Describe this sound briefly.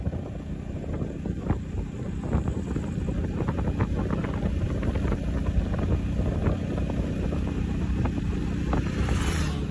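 Motorcycle engine running steadily at cruising speed, with wind noise on the microphone.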